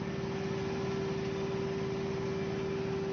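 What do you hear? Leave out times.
1 HP milking machine's vacuum pump unit running steadily under milking: a constant hum with a fast, even pulsing underneath.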